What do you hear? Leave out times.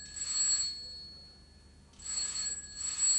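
Rotary-dial desk telephone's bell ringing in the double-ring pattern.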